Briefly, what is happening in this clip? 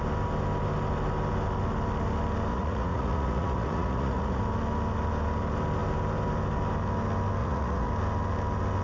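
Tandem paramotor trike's engine and propeller running steadily at a constant pitch.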